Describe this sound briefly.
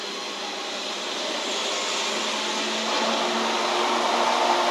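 JR West 115 series three-car electric train passing at speed: the rumble of wheels on rail builds to its loudest as the cars go by.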